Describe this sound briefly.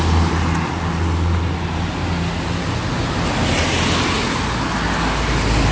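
Traffic on a rain-soaked street: cars, a truck and a bus pass one after another with tyres hissing on the wet road, over a steady hiss of rain.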